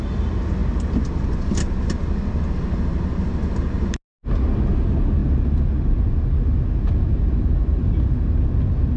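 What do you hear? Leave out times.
A car driving, heard from inside the cabin: a steady low rumble of engine and road noise.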